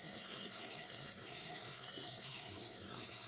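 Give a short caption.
An insect trilling: one continuous high-pitched trill with a fast, even flutter that does not let up, over a faint low hum.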